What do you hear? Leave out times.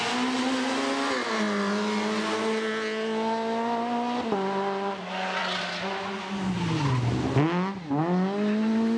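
Škoda Fabia R2 rally car's engine at full throttle on a tarmac stage, rising in pitch through each gear and dropping sharply at every upshift, over several passes.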